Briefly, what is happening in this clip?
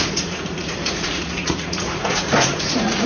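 Plastic packaging crinkling and rustling as it is pulled open by hand.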